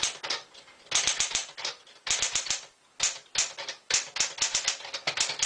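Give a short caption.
Smith-Corona Sterling manual portable typewriter being typed on fast.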